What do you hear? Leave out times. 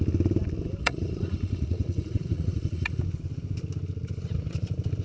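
Kawasaki KLX 150 trail bike's single-cylinder four-stroke engine running at low revs, its exhaust pulses steady and close.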